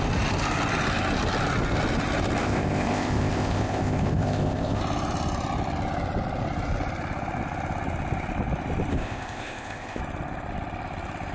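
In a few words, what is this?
power tiller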